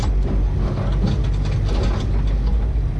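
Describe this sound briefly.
Takeuchi TB125 mini excavator's diesel engine running steadily, heard from inside the cab, with a hydraulic whine that comes and goes as the arm and thumb work.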